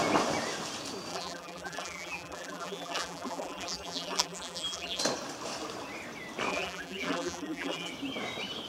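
A dog splashing into a pond, then swimming and paddling through the water with short splashes. Small birds chirp throughout.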